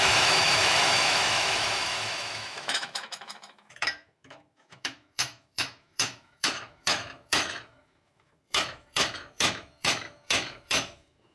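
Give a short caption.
Blacksmith's hand hammer striking hot steel on an anvil in short runs of sharp, ringing blows, light straightening blows on a forged fire poker's shaft.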